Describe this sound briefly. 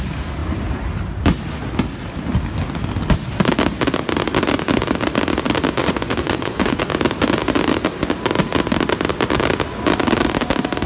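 Aerial fireworks shells bursting.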